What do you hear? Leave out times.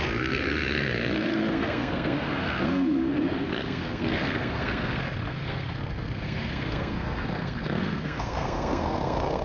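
Motocross bikes riding a dirt track, their engines revving up and easing off again and again.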